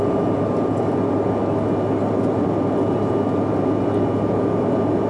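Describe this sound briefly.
Steady cabin noise of a jet airliner in flight: an even rush of engine and airflow noise with a thin steady whine riding over it.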